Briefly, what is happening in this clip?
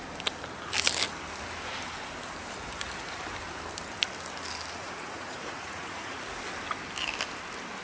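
Woodland ambience: a steady faint hiss with scattered small crackles and clicks.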